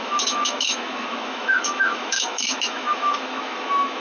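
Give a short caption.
German-made hand crimping pliers for insulated terminals being squeezed and worked.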